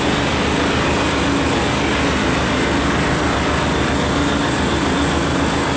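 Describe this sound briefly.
Mining shovels at work.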